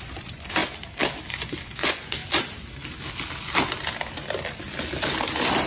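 Clear plastic wrap and packing tape being cut and pulled off a cardboard-covered package: a handful of sharp crackles, then steady crinkling of the plastic film as it is peeled away near the end.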